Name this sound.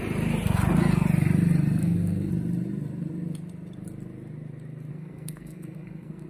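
vehicle engine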